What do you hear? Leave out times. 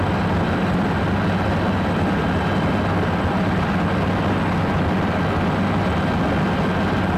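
Helicopter in flight, heard from inside the cabin: a loud, steady drone of engine and rotor with a thin, steady high whine over it.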